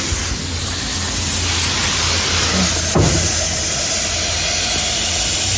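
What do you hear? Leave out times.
Water tap turned on and running steadily with a hiss.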